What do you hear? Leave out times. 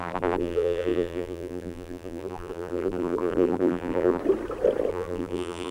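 Scuba diver breathing underwater through a regulator.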